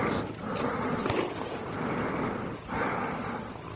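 Long-haired domestic cat purring steadily while being scratched, the rasping purr swelling and dipping with each breath about once a second.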